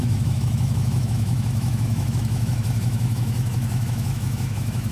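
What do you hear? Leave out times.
1962 Chevrolet pickup's engine idling steadily with a low, even rumble.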